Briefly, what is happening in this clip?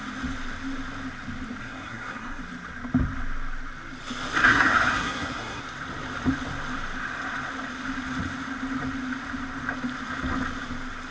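A Pogo 30 sailing yacht under way at sea: a steady hum and scattered low thumps.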